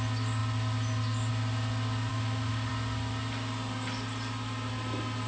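Multirotor camera drone's motors and propellers giving a steady, even hum with a buzzing overtone and a slight pulsing beat.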